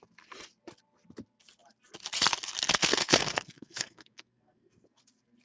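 Hockey card pack wrapper being torn open: a few scattered crinkles and clicks, then a loud dense crackling tear about two seconds in that lasts over a second, followed by light rustling.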